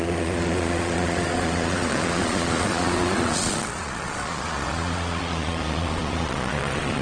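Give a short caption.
Road traffic noise from trucks and cars passing on a multi-lane road, with the steady drone of a truck engine.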